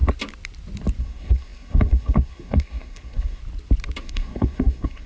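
Irregular knocks and low thumps from a small aluminium boat's hull, several a second, as it shifts against the shore.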